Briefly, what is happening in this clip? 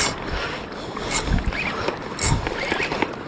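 Large spinning reel being cranked against a heavy fish, a giant trevally, on the line; its gears and line make a mechanical whirring.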